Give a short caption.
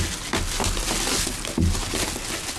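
A sealed cardboard box being torn open and handled: packaging tearing and crinkling, with scattered irregular knocks and taps.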